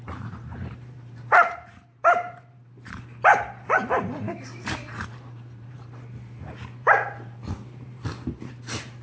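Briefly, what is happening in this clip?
Young dog barking in play into another dog's face.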